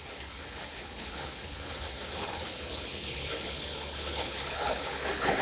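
Remote-controlled lawn mower running: an RC crawler with a 775 cutting motor, salvaged from a cordless drill, spinning 3D-printed blades. It makes a steady low hum that grows louder as the mower comes near, with a louder, rougher stretch about five and a half seconds in.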